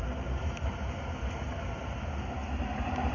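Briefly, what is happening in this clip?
1874-patent Lidgerwood two-cylinder single-drum steam hoist running under steam, its engine and gearing turning over continuously while steam hisses from around the cylinders.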